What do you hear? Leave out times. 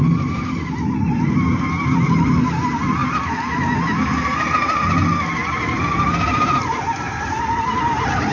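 Electric motor and gearbox of an RC scale crawler truck whining as it drives, the pitch rising and falling continuously with the throttle, over a rougher low noise from the tyres on the wet ground.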